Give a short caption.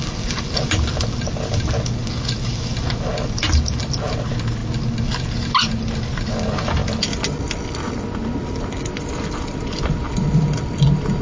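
Wet mouth sounds of chewing grilled beef short rib.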